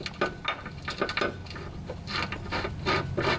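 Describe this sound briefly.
Steel tie-down bracket and its bolt scraping and clicking against the car's underbody as the bracket is held in place and the bolt is threaded in by hand.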